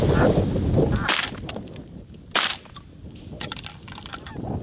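Wind buffeting the microphone while Canada geese honk, then two shotgun shots about a second and a quarter apart, each a sharp crack with a short echo.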